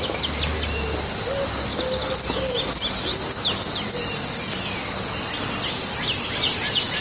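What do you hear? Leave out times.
Outdoor park ambience: birds chirping and trilling on and off over a steady, high-pitched insect buzz, with a faint low rumble underneath.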